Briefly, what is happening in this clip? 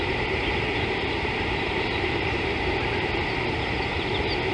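Steady outdoor ambience from an open-air wildlife camera microphone: an unbroken hiss and low hum, with a constant high drone and a few faint, scattered chirps.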